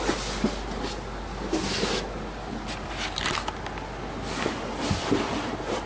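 Handling noise from a handheld camera being moved: scattered light clicks and knocks with brief rustling, the sharpest knock about three and a half seconds in, over a faint steady low hum.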